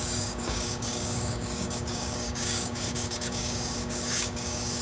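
Willow charcoal rubbed flat against paper, a faint scratchy rasp that swells a little twice as the strokes press harder.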